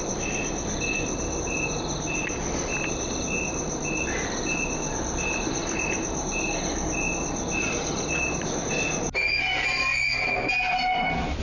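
Crickets chirping: a steady high trill, with a second, lower chirp repeating about twice a second. About nine seconds in this cuts off suddenly and a louder, different sound with held tones takes over.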